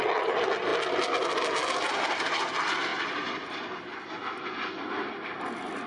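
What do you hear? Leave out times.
Eurofighter Typhoon's twin EJ200 turbofans, loud jet noise as the fighter flies its display.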